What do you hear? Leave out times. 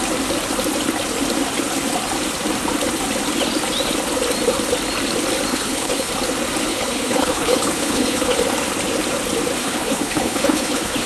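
Steady sound of running water, trickling and flowing without a break.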